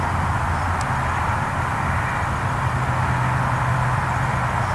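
Steady outdoor background noise: an even hiss with a low, constant hum underneath and no distinct event.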